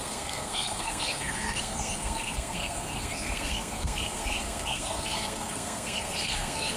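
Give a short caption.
Outdoor birdsong ambience: many small birds chirping in short calls over a faint steady high hum.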